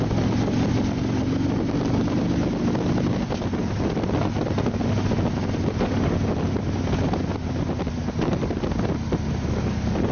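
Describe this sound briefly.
Motorcycle engine running at road speed with wind rushing over the microphone.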